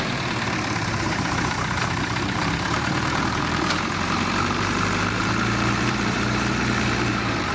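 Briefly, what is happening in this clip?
Diesel engine of a JCB 3DX backhoe loader running under load as the front bucket pushes soil. The revs rise and fall.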